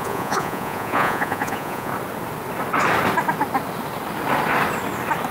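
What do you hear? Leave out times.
Ruddy shelducks calling in several short bursts.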